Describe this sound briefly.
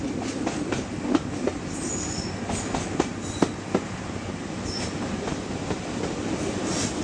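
A train hauled by a Class 55 Deltic diesel locomotive running along the line, heard from a carriage window: a steady rumble with wheels clicking irregularly over the track.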